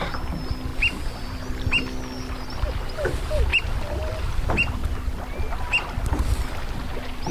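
Black oystercatchers calling: short, sharp whistled notes repeated about once a second, with higher thin gliding whistles near the start and end. Small waves lap and wash at the shore underneath.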